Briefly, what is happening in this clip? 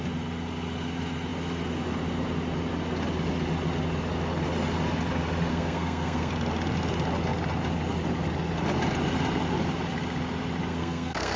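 Diesel engine of a Caterpillar 420 backhoe loader running steadily.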